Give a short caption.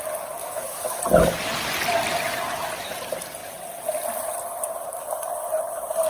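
River water flowing and trickling steadily, with four sharp knocks spread through it.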